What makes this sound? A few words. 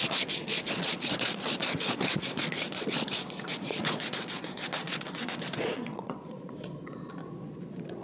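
hand rubbing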